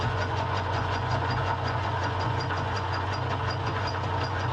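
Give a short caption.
Metal lathe turning down a gearbox shaft: a steady motor and gear hum with cutting noise and a fast, even ticking.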